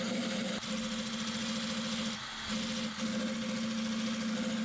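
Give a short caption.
Cordless drill running a wire brush against a rusted car sill, stripping rust and underbody coating.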